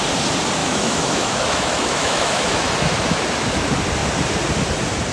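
Ocean surf washing onto a beach as a steady hiss, with wind buffeting the microphone in low rumbling gusts.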